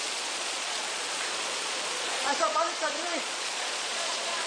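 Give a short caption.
Spring water spilling from a limestone overhang into a pool, a steady splashing rush.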